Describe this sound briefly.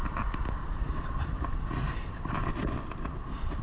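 Riding a Rad Power RadMini e-bike over city pavement: steady tyre and wind rumble with frequent knocks and rattles over bumps and cracks.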